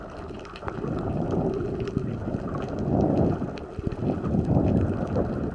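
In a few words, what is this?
water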